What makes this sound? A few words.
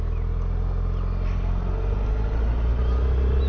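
motorcycle engine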